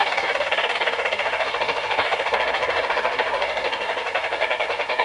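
Sound card in a G-scale Bachmann three-cylinder Shay model locomotive playing fast, even steam chuffing through its onboard speaker as the radio-controlled model runs along the track.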